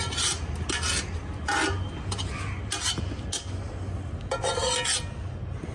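Short scraping and rubbing sounds, about half a dozen at uneven intervals, as boiled potato slices are pulled apart and spread out one by one by hand.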